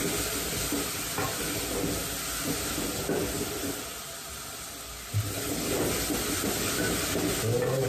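Onions and tomatoes sizzling as they fry in a pot, stirred with a spoon, with a few short scrapes against the pot.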